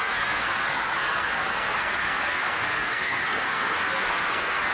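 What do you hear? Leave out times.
Audience applauding at length after a lecture.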